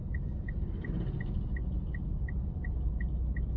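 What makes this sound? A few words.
car interior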